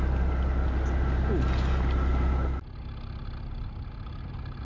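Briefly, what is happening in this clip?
A boat engine idling, a steady low hum with no change in speed.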